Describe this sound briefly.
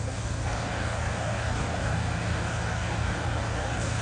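Amtrak GE P42DC diesel locomotive running with a steady low drone.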